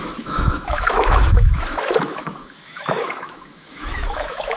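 Shallow river water sloshing and splashing around the legs of a person wading, in irregular bursts with a sharper splash about three seconds in.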